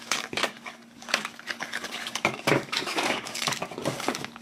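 Plastic and foil toy packaging crinkling and crackling in the hands as a small blind pack is opened and the foil blind bag inside is handled. It comes as a run of irregular crackles.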